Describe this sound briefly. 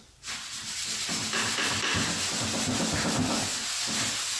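Dry rubbing of a hand-held pad over the chalk-painted side panel of a nightstand, working black furniture wax into the paint.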